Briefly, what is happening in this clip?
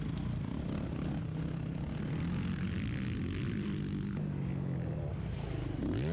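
Off-road motorcycle engines of motocross sidecar outfits and quads racing on a dirt track, revving up and down through the gears.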